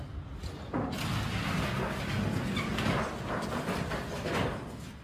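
Semi-trailer's box crashing into and crumpling under a building's overhang as the truck keeps moving: a loud, dense run of crunching and knocking that starts about a second in, lasts about four seconds and dies down near the end.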